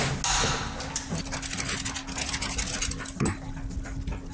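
Handling noises as a drain plug is backed out of the oil pan by hand over a plastic catch pan: a sharp click about half a second in and a heavier knock about three and a half seconds in, over a steady low hum.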